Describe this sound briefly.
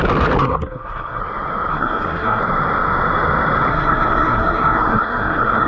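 Fast-flowing water churning and splashing in a wild-river water slide channel, loud and close to the microphone, with a sound that changes abruptly several times.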